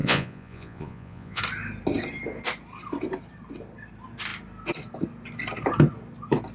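Steel tack lifter prying old upholstery tacks out of a wooden chair seat frame: about ten sharp metallic clicks and clinks at irregular intervals, thinning out near the end.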